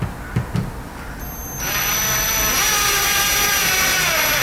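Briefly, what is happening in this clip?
Ryobi cordless drill-driver driving a screw into a light-switch cover plate: a few light taps.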